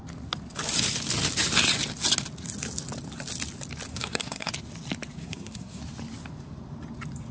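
Rustling and crackling of dry conifer needles, twigs and forest litter as a hand picks a mushroom cluster from the ground. It is densest for about two seconds starting half a second in, then thins to light, scattered crackles.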